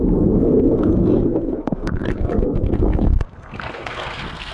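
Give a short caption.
A swimmer diving into seawater, heard with the microphone underwater: a muffled rumble of bubbles and churning water.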